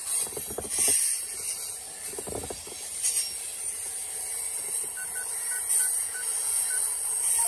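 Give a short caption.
Freight train of tank cars rolling past, steel wheels running on the rails with a steady high hiss.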